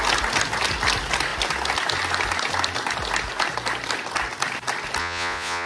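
A small group of people applauding, steady clapping that eases off a little toward the end.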